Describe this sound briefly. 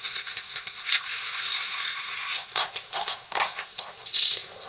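Solvent splashing from a parts-washer brush over CV joint parts, and steel CV joint parts (balls, cage, races) clinking and clattering as they are handled and set down.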